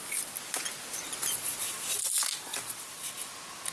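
A few small, sharp clicks and rustles from fly-tying thread and tools being handled at the vise, with a small cluster of clicks a little past two seconds in.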